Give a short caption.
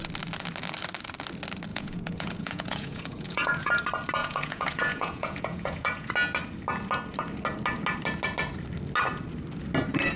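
Chicken pieces frying and sizzling in oil in a pan, stirred with wooden chopsticks.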